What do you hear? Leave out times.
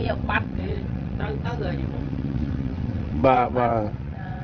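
A woman talking in Khmer in short phrases, with pauses between them, over a steady low mechanical hum.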